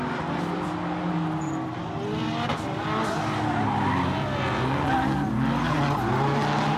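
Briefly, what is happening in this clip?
Drift cars sliding sideways under power: several engines revving up and down, their pitch rising and falling with throttle and shifts, over continuous tyre screech.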